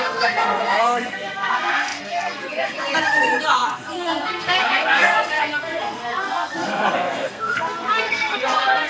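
Many students talking at once in a crowded classroom: a steady hubbub of overlapping voices, with no single voice standing out.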